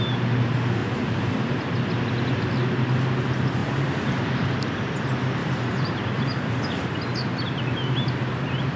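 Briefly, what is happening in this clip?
Outdoor park ambience: a steady low hum and background noise.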